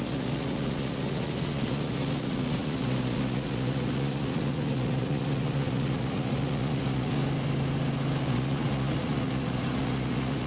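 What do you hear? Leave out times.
Robinson R44 helicopter's engine and rotors running at takeoff power as it lifts off and climbs: a steady low drone with wind rushing in through the open doorways, growing a little louder as it picks up speed.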